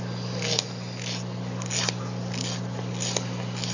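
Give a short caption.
Emery board filing a capuchin monkey's nails.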